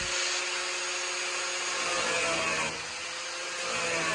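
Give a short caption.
Electric angle grinder with a thin cut-off wheel running with a steady whine.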